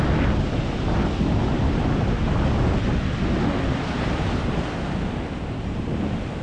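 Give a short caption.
Ocean surf washing and breaking on the beach, swelling and easing as the waves come in, with wind buffeting the microphone.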